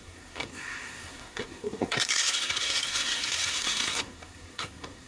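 A coin drops and rattles with a metallic ring for about two seconds before settling, with a few small clicks of metal tools on the mechanism before and after.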